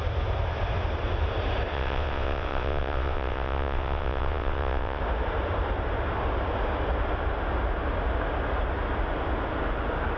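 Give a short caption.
Boeing 747's four jet engines at takeoff thrust as it rolls down the runway: a loud, steady roar and rumble.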